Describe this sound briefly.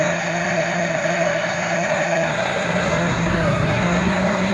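Multirotor drone's electric motors and propellers whining steadily, heard from the camera on board.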